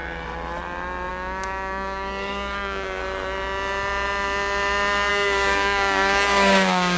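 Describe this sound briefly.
RC plane's .51 glow (nitro) engine running in flight, its pitch wavering as the plane manoeuvres.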